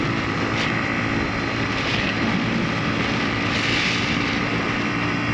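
Motorcycle engine running at a steady cruising speed with heavy wind noise on the microphone, which swells briefly about four seconds in.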